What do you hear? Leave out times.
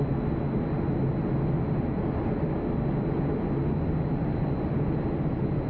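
A cereal-flake processing line running: a steady, loud mechanical rush and hum from the dryers and conveyors, with a thin high whine held throughout.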